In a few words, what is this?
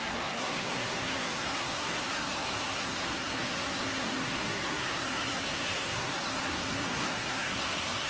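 jet engine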